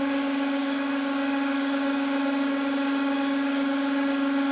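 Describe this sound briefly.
A 150-ton hydraulic press's pump running with a steady, unchanging hum while the ram moves down onto a stack of bubble wrap and begins to squeeze it.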